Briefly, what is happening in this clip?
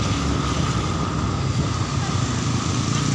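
Small motorcycle engine running while riding along a street, heard from the seat with wind and road noise.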